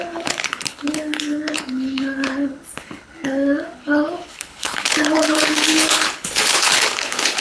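A plastic chip bag crinkling and crackling as it is handled, with a voice humming short held notes over it.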